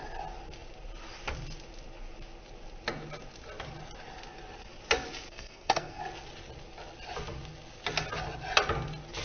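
A spatula scraping and tapping on a nonstick dosa pan as a sprouts dosa is folded, several separate strokes, over a light sizzle from the dosa cooking on the pan.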